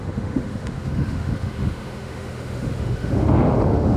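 A 1999 Plymouth Prowler's 3.5-litre V6 engine running as the car drives toward the camera, a steady low rumble that grows louder and fuller near the end as it comes close.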